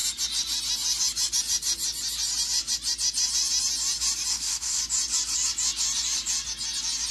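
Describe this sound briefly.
Fledgling songbirds giving rapid, high-pitched begging calls nonstop while being syringe-fed.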